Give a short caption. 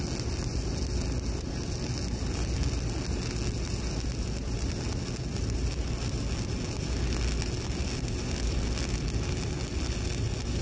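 Shielded metal arc (stick) welding with an E7018 electrode, the arc sizzling steadily as a cover pass is run along a horizontal groove weld.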